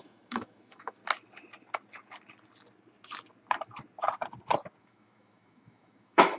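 Cardboard hobby box of Panini Preferred trading cards being opened and handled: a run of short clicks, taps and scrapes for about five seconds. After a pause, one loud thump near the end.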